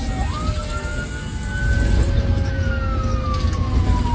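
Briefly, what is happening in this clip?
Fire engine siren wailing, heard from inside the moving truck's cab over the low rumble of engine and road.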